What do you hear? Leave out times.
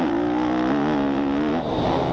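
Motocross bike engine heard up close from a camera mounted on the bike, revving up and dropping back over and over as the rider accelerates and backs off around a dirt track.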